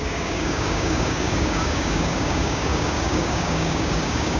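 Outdoor plaza fountain with many jets splashing steadily, with a faint low hum underneath.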